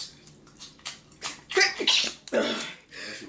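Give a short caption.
A woman sneezing several times in quick succession, each one a short, loud burst.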